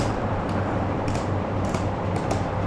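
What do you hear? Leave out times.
Two Beyblade Burst spinning tops, Guilty Luinor and an opponent, whirring in a plastic stadium.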